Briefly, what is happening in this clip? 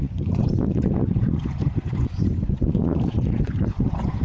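Wind buffeting the microphone in a steady low rumble, with water splashing and sloshing around a wooden oar worked in the river at a log raft's edge.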